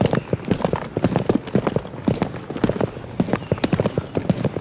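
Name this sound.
horse hooves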